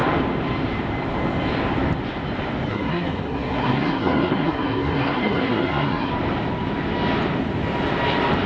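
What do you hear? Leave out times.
Airbus A321neo's CFM LEAP-1A turbofan engines running over a steady rush of jet noise.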